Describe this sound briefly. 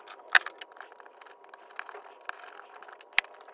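Metal clinks, taps and light scrapes as the steel plates and bolted frame of an endplate-crimping jig are handled and lifted apart.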